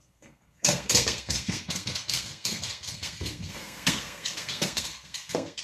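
Dogs' claws clicking and scrabbling on a laminate floor: a dense, irregular run of sharp clicks and scuffs that starts about a second in.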